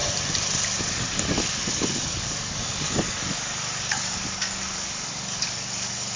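A steady low engine-like hum, fading somewhat about halfway through, with a few short, sharp yips from puppies at play.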